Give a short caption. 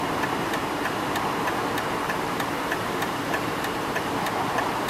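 Steady noise inside a slowly moving car, with a faint regular ticking running through it.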